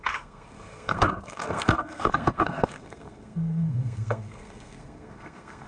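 Corrugated plastic suction hose at an opened floor drain: a run of crackling and knocking noises for about two seconds, then a short low hum that steps down in pitch.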